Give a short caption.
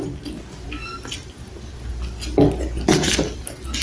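Eating with a metal spoon and fork: sharp clinks and scrapes of the cutlery as food is scooped, with chewing between them.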